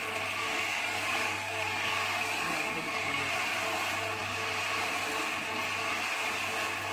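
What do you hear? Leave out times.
Seed-treatment drum turning, with groundnut seeds tumbling inside it as they are coated with Vitavax fungicide powder: a steady rushing of seeds over a steady low hum.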